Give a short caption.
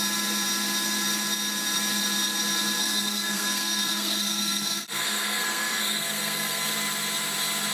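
CNC router spindle running at a steady whine while cutting through a sheet of fibreboard.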